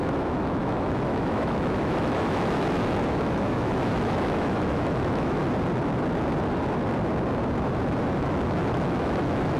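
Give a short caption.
Steady loud rushing noise from the onboard action camera of a Multiplex EasyStar RC model plane in flight.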